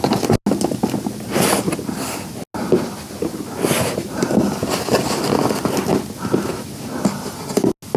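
Cardboard parcel being handled and worked open by hand: faint, irregular scraping and rustling of cardboard and tape, with a few light clicks and knocks.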